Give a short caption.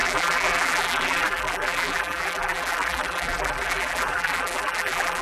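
Audience applauding.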